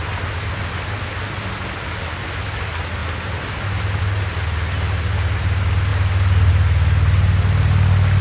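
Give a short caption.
Outdoor creek ambience: a steady hiss of running creek water over a low rumble of wind on the microphone.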